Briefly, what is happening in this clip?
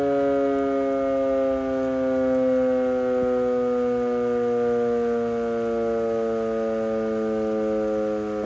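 Rotating outdoor fire warning siren (12-port rotor) winding down after its noon blast: its wail slides slowly and steadily lower in pitch.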